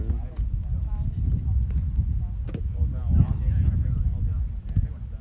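Indistinct talking of several people over a steady low rumble, with a few sharp taps, the loudest about two and a half seconds in.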